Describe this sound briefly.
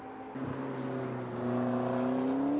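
McLaren 650S twin-turbo V8s accelerating hard through the gears, one car after another. The engine note climbs steadily and drops sharply at each upshift.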